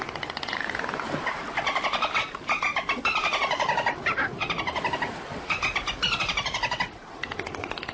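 Dolphins clicking and whistling: rapid buzzing click trains broken by short pauses, with whistles that slide up and down in pitch.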